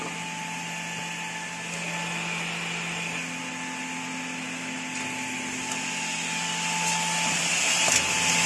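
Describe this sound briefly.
Automatic edge banding machine running, its motors giving a steady hum with a high whine.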